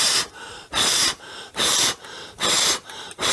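A man blowing hard, repeated puffs of breath onto a small wooden thaumatrope to set it spinning. There are five strong blows a little under a second apart, with quicker, quieter breaths drawn in between.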